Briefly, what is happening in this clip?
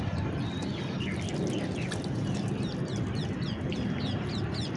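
Water poured from a plastic mug onto the soil of a potted jade plant, a steady trickle.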